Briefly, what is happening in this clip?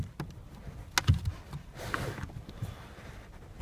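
Flat screwdriver prying at the plastic rear ashtray of a VW Golf Mk4 centre console: scattered clicks and scrapes of metal on plastic as the ashtray's clips are worked loose.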